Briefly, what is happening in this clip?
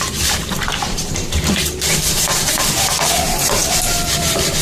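Scrubbing a soapy ceramic bathroom sink and its chrome faucet by hand: a long run of quick rubbing strokes, with a few louder knocks now and then.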